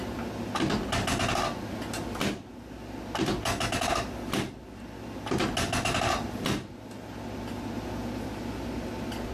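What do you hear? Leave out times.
Chiropractic adjusting table under a lower-back adjustment: three rounds of rapid clicking and creaking, each ending in one sharp clack, typical of the table's drop section falling under the thrust.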